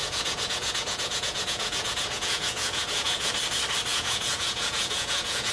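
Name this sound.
sandpaper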